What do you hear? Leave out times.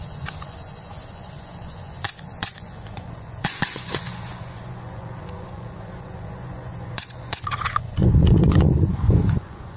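Suppressed gunshots from a pistol and an AR-style carbine, fired as single shots and quick strings of two or three, about a dozen bursts spread through.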